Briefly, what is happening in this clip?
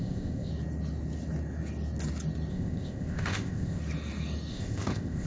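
Paper pages of a spiral-bound workbook being turned and handled, giving a few brief rustles and clicks over a steady low hum.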